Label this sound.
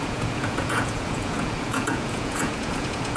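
craft knife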